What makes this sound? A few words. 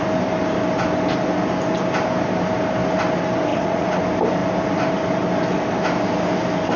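room tone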